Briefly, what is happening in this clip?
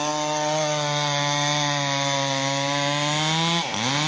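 Dolmar PS-5100S 50cc two-stroke chainsaw with a 20-inch bar and full-chisel chain running at high revs while cutting through a hackberry log. The engine pitch sags and recovers again and again as the chain is loaded in the cut.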